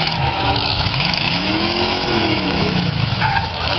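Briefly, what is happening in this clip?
Several demolition derby cars' engines running and revving under load.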